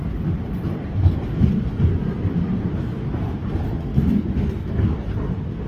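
Passenger coaches of an arriving express train rolling past close by. There is a steady low rumble, with the wheels knocking irregularly over the rail joints.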